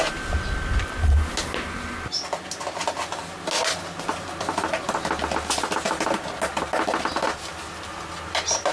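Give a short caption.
Hands pressing and patting oiled yeast dough flat on a wooden tabletop.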